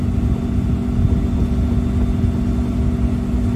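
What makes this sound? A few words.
skid steer engine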